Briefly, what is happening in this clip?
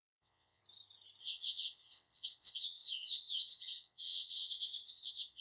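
Double-collared seedeater (corbatita) singing: six bursts of fast, high twittering notes with short pauses between them.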